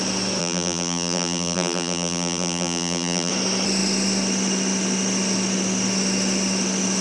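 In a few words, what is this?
backhoe engine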